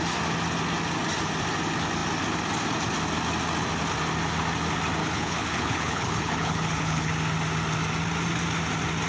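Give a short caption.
Mahindra combine harvester running steadily as it cuts and threshes paddy: a diesel engine hum under the rattle and whir of the threshing machinery.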